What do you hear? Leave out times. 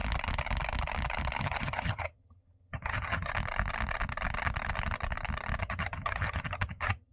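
Fast, continuous typing on a Boyi 66 Pro HE keyboard with linear Hall-effect switches and F/S ST keycaps.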